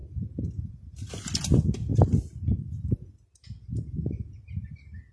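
Soft, irregular low thumps and rubbing, like handling noise close to the microphone, with a brief rustle about a second in.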